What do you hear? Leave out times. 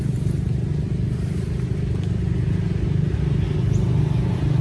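A steady low rumble.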